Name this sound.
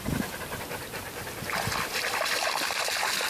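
dog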